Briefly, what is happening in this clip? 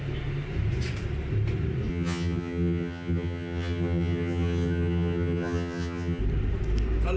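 Steady engine and road rumble heard from inside a city bus, with scattered rattles and knocks from the cabin.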